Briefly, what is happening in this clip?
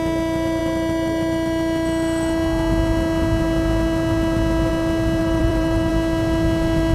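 A drone's motors running steadily at idle while it sits in grass, giving one unbroken humming tone with a stack of overtones.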